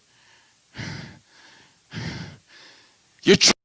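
A man's breathing into a handheld microphone held close to his mouth: two audible breaths, each about half a second long and about a second apart, followed by a short spoken word near the end.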